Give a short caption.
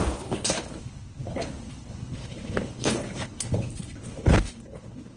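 A leather girth being handled and fastened under a horse's belly: leather rustling, metal rings and buckles clinking, and footsteps.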